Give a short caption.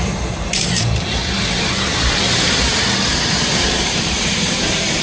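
Model railway train running on the layout's track. A few paired clicks come early.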